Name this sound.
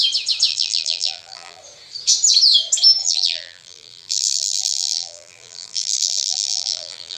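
goldfinch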